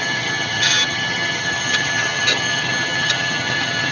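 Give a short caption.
Quantum Bigfoot CY 2 GB 5.25-inch hard drive running during a full format, heard close up.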